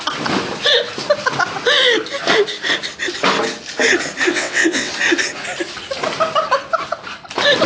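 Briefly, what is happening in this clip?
A man laughing in short bursts, with frequent rubbing and knocking from a jostled phone and clip-on mic.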